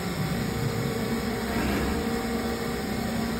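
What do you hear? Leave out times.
Powered-on Dugard Eagle 850 vertical machining center humming steadily at a standstill, with several held tones over a noisy hum.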